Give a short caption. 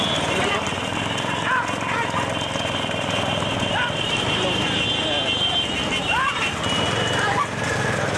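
Men shouting and whooping over the steady din of motorcycle engines, with the hooves of galloping racing bullocks on the asphalt road.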